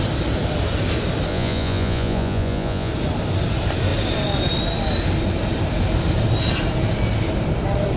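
Double-stack intermodal freight cars rolling past, a loud steady rumble of wheels on rail with thin high-pitched wheel squeals drifting in and out over it.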